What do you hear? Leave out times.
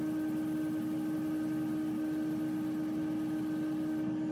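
A steady mechanical hum with one strong low tone and fainter higher tones, unchanging throughout.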